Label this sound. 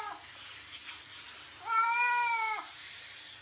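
cat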